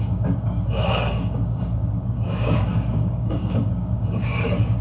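Rustling and handling of a gift package and its contents, in short bursts a couple of times a second apart, over a steady low hum.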